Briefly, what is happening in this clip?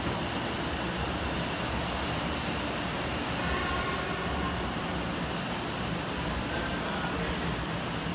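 JR West 500 series Shinkansen pulling into the station alongside the platform: a steady rumble of wheels and running gear as the train coasts in to stop.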